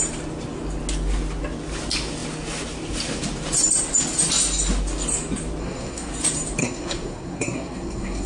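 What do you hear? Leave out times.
Close-up eating sounds: chewing and lip smacking on a sloppy joe sandwich, with a fork clicking against a salad bowl and plates.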